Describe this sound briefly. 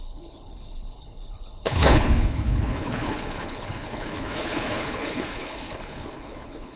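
A person jumping feet-first into a flooded quarry pond.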